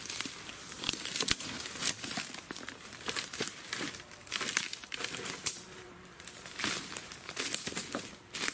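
Irregular rustling and crackling, a rapid run of short noisy crackles with no steady rhythm.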